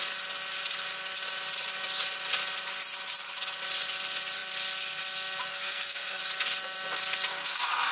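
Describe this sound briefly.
Compressed-air blow gun hissing steadily as it blows water off a wet-sanded wooden piece.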